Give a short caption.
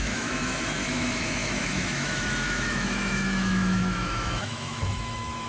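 Electric motor whine and steady machinery hum inside a Msta-S self-propelled howitzer's turret.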